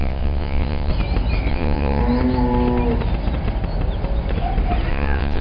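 One long, steady animal call lasting just over a second, about one and a half seconds in, over a run of short high chirps.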